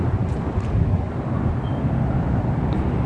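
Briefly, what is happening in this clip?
Steady low outdoor background rumble with some wind noise on the phone microphone, and a few faint clicks.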